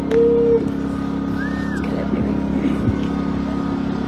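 A steady low mechanical hum, as of a motor running, with a short held tone about half a second in and a faint brief chirp about halfway through.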